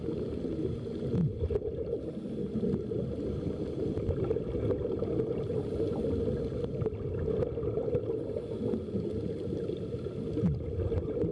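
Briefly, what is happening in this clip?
Muffled underwater noise picked up by a submerged camera: a steady, dense low rumble.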